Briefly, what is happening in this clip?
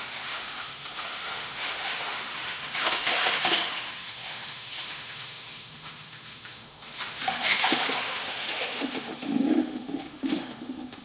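Distilled water pouring from a plastic gallon jug into a plastic 5-gallon bucket along with coolant concentrate, mixing water-soluble flood coolant.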